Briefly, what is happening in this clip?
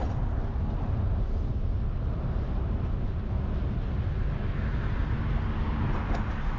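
Steady wind rushing over the microphone of a camera riding on a moving bicycle, mixed with car traffic on the road beside the path.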